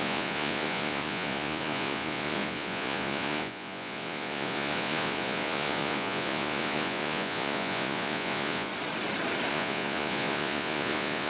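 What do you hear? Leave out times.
Istobal M'Start rollover car wash's rotating brushes and water spray scrubbing a car: a steady, loud rushing and swishing.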